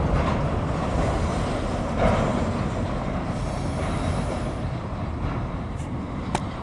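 Autorack freight cars rolling past, a steady rumble of wheels on rail that fades toward the end as the train's tail goes by. A faint high wheel squeal comes in near the middle, and two sharp clicks come near the end.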